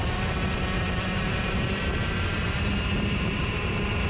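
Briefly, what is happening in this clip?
Racing kart engine heard from on board at full throttle, its pitch dipping as the kart lifts for corners and climbing again on the exits.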